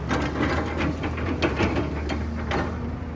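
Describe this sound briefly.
Caterpillar hydraulic excavator's diesel engine running steadily under load, with repeated spells of scraping and clattering as the bucket digs into the dirt pile and soil and rocks are moved.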